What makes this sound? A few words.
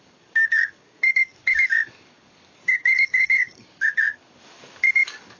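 duck call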